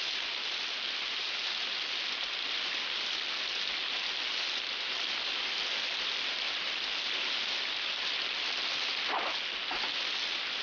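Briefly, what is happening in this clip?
Steady heavy rain falling and pattering on the street.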